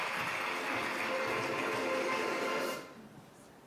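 Audience applause at the end of a recorded talk, steady and dense, cut off abruptly about three seconds in.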